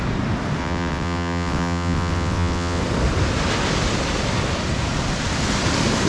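Ocean surf washing against the rocky shore, a steady rushing that swells a little about halfway through, with wind buffeting the microphone.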